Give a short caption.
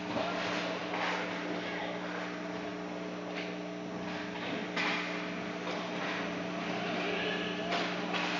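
Ice hockey play heard in a rink: sharp knocks and clacks of sticks, puck and boards, with short shouts from players, over a steady hum.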